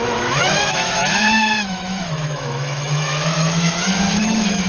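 A motor running with a whining pitch that rises and falls as the throttle is opened and eased, climbing about a second in and again near the end.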